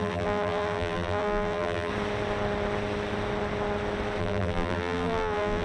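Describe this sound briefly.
The electric motor and propeller of a ParkZone Stinson Reliant RC plane in flight, heard through its onboard camera: a steady whine over rushing air.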